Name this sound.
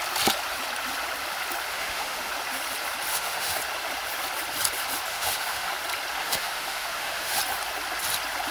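stream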